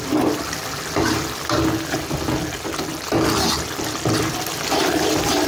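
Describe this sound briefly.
A metal ladle knocks and scrapes against a steel cooking pot of simmering curry sauce, over a steady hiss. There are a few louder metal clanks as a steel plate is used as a lid on the pot.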